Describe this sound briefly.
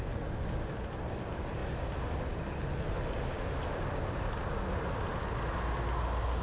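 Steady road and traffic noise with a low rumble, heard from an e-scooter riding along city streets as vehicles pass.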